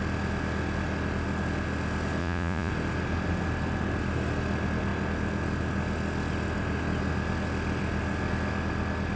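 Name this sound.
engine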